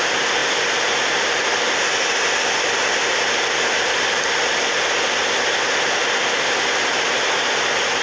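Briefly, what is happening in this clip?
Steady drone of a train standing with its DE10 diesel-hydraulic locomotives idling.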